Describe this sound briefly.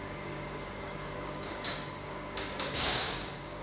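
Steady machinery hum, broken by several sharp knocks and clatters.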